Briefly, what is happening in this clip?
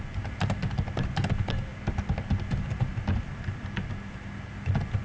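Typing on a computer keyboard.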